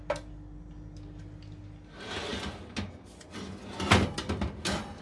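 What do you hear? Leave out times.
Metal baking tray sliding into an oven on its rack: a scrape and a run of rattling clunks.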